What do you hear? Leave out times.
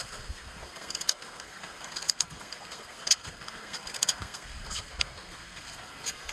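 Billhook blade knocking and shaving against a thin bamboo stick on a wooden chopping block.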